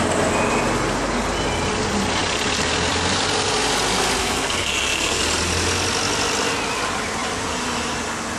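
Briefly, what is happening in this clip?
Street traffic noise.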